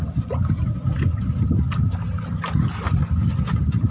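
Wind buffeting the microphone aboard a small fishing boat at sea, a choppy low rumble, with a few light knocks and clicks scattered through it.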